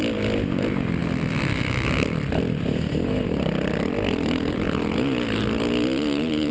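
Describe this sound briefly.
50cc motocross bike's engine revving up and down continually as it is ridden hard over a dirt track, heard close up from the rider's helmet. Wind noise and the clatter of the bike over the ruts run under it.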